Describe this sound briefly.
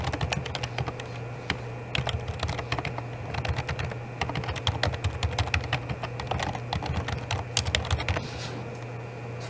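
Typing on a computer keyboard.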